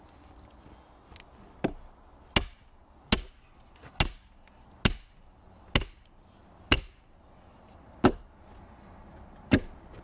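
Axe chopping at a round of firewood: nine sharp blows, roughly a second apart, starting about one and a half seconds in.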